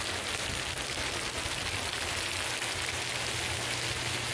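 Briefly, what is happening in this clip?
Splash pad fountains running: water jets spraying from floor nozzles and arches and splashing onto the wet play surface, a steady hiss of falling water.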